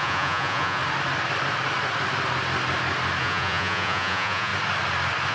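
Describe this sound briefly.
2018 BMW S 1000 R inline-four engine idling steadily through its aftermarket Akrapovič exhaust.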